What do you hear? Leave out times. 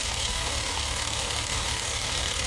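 BMW M20B20 two-litre straight-six idling steadily after a cylinder-head repair.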